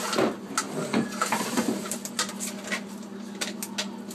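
Live crabs grappling in a sink, their shells and legs clicking and scraping against each other and the sink in a run of irregular sharp clicks, over a steady low hum.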